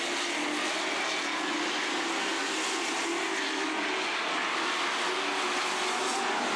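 Dirt-track race trucks' engines running hard as they race side by side down the straightaway: a loud, steady engine drone whose pitch wavers slightly.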